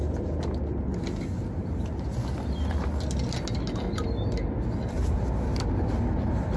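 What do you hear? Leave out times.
Wind buffeting the microphone in a steady low rumble, with scattered clicks and rattles from a pushchair frame being folded down.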